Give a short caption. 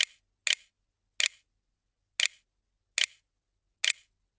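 Short, sharp clicks, about eighteen at an uneven typing pace, one for each key pressed on the Windows On-Screen Keyboard while an email address is entered.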